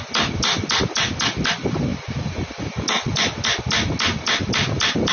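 Wooden mallet striking a carving chisel into a wooden piece: two runs of quick, even blows, about three to four a second, with a pause of a second or so between them. A steady low hum runs underneath.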